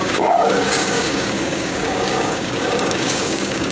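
A pan of rabbit in red wine sauce sizzling faintly on medium heat as lemon juice is squeezed into it by hand. One brief louder sound comes about half a second in.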